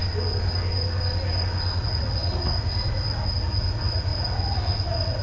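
A steady high-pitched whine with a low hum beneath it, continuous background noise with no words spoken.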